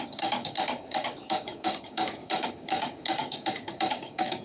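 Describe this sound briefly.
Wire whisk beating a thick, creamy milk mixture in a glass jug.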